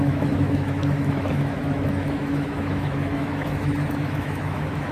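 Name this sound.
boat engine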